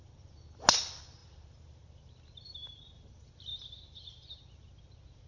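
A golf driver striking the ball off the tee about a second in: one sharp, metallic crack with a short ring.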